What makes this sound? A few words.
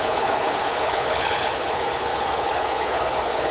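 freight train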